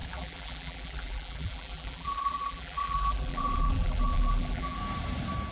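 Dump truck reversing: its backup alarm starts about one and a half seconds in and beeps steadily, about one and a half beeps a second, over the low rumble of the truck's engine.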